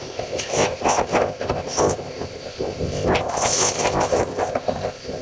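Surf breaking and washing onto the shore, mixed with gusty wind buffeting the microphone in uneven rushes of noise.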